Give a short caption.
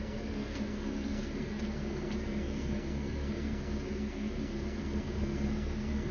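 Mercedes-Benz Sprinter 519 CDI minibus's diesel engine idling, a steady low hum heard inside the passenger cabin.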